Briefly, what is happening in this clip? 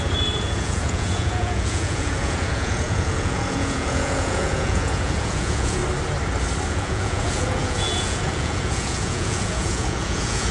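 A 4.5 HP, 200-bar electric high-pressure washer running steadily, its water jet spraying from the lance.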